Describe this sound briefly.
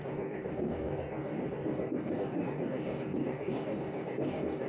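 Writing on a board.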